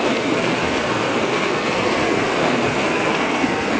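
Fast-flowing mountain river rushing over rocks: a steady, close-up rush of white water.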